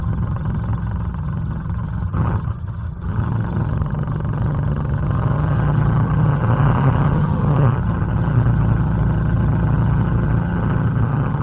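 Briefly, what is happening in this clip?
KTM 990 SMT's V-twin engine pulling the bike along.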